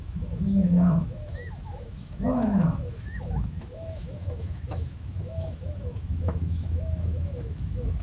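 Northern bobwhite quail giving soft, short chirping calls, repeated about twice a second. Two louder calls come about half a second in and two and a half seconds in, the second sliding down in pitch.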